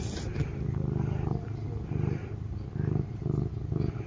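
Domestic cat purring while being scratched under the chin, a sign of contentment: a low rumble that swells and fades about twice a second with its breathing.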